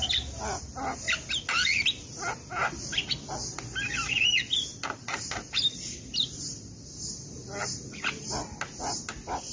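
Javan myna singing in a rapid run of short chattering notes, whistles and clicks, busiest in the first half and thinning out later. A steady high-pitched hum runs behind it.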